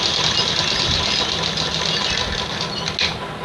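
Domestic sewing machine stitching at a fast, even rhythm that fades out about two and a half seconds in, followed by a single sharp click.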